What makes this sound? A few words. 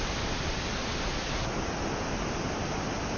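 pink noise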